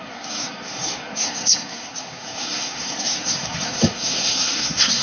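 Paper and a phone back panel being handled at a desk, giving light rustling with a sharp crinkle about one and a half seconds in and a soft knock about four seconds in, over a low steady rumble.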